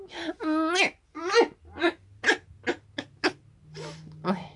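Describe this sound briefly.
A woman's wordless cooing to a kitten: two held notes, a rising glide.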